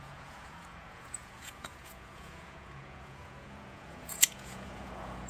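Hand secateurs snipping through a rose cane near its base: one sharp snap about four seconds in, after a few faint clicks.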